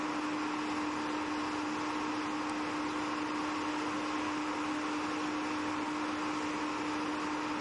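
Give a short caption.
A steady, loud hum: one unwavering tone over an even hiss.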